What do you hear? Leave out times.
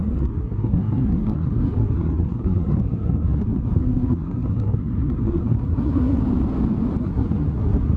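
Riding noise on a BMW R1100RS motorcycle: a steady rush of wind and road noise at speed, with the bike's boxer-twin engine running underneath.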